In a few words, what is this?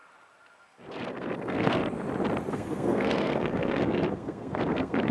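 wind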